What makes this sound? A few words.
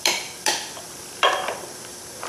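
torque wrench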